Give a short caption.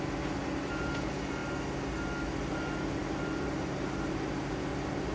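Diesel engine of heavy logging equipment running steadily.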